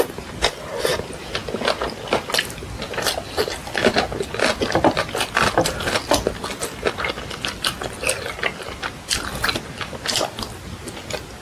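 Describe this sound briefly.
Close-up mouth sounds of eating: biting and chewing with frequent short crunches and wet clicks.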